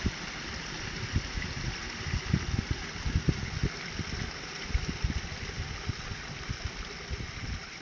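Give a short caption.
Water trickling and running into a storm drain grate in a steady hiss, with irregular low thumps and rumbles underneath.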